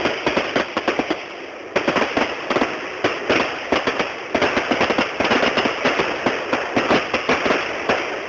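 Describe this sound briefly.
Fireworks display.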